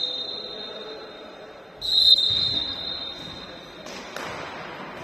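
Referee's whistle blown twice: a short blast right at the start, then a longer, louder blast of about two seconds beginning about two seconds in, over the murmur of the hall.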